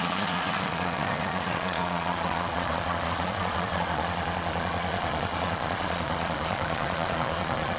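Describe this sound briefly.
2006 Harley-Davidson Road King Classic's Twin Cam 88 V-twin.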